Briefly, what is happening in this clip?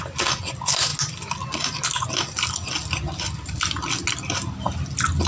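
Close-up eating sounds: chewing a mouthful of jeera rice and dal, with many short, wet mouth clicks throughout.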